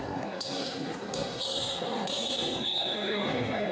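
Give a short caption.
Basketball bouncing on a wooden gym floor, a scatter of short knocks, under the voices of players and onlookers calling out, echoing in a large hall.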